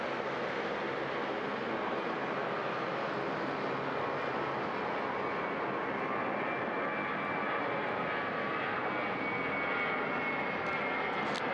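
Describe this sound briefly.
Jet engines of a Hong Kong Express Airbus A320-family airliner at takeoff power as it climbs out.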